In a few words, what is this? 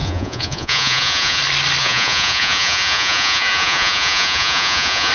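frying pan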